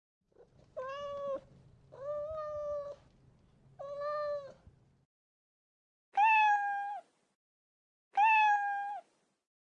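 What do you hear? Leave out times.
A run of short, harsh honking calls from flamingos.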